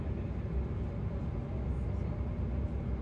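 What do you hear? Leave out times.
Jet airliner cabin noise on the landing approach: steady engine and airflow rumble, heavy in the low end, heard from a window seat over the wing.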